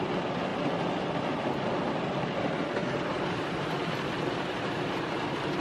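Heavy rain falling on a car's roof and windows, heard from inside the car as a steady, dense hiss.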